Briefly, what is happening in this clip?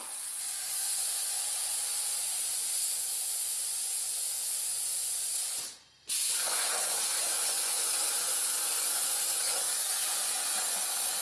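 Hypertherm Powermax 1000 plasma torch cutting steel plate on a CNC table.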